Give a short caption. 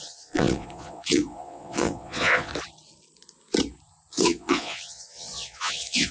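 Fluffy foam slime squeezed, pressed and stretched by hand in a plastic basin.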